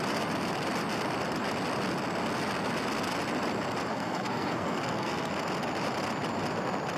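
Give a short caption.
Steady road noise inside a car's cabin driving at speed on a paved highway: an even hiss of tyres and wind with the engine underneath.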